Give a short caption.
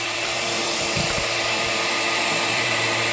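Melasty electric milking machine's vacuum pump running with a steady hum.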